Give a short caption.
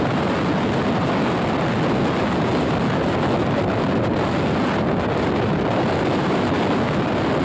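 Heavy storm surf breaking onto a rocky shore and washing through the rocks.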